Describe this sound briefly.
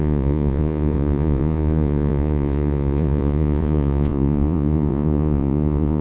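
Steady, deep cabin drone of an Airbus A320neo in flight: engine and airflow noise heard inside the passenger cabin.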